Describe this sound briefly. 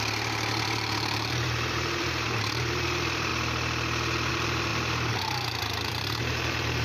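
New Holland 4710 tractor's diesel engine running loud and close, working a rotavator through flooded paddy mud. Its engine note dips and picks up again several times.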